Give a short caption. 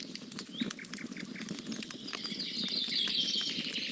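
Wood campfire crackling and popping steadily over a low rush of burning logs. Small birds chirp in the background throughout.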